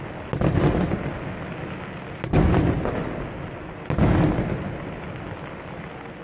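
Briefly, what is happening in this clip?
Daytime aerial fireworks.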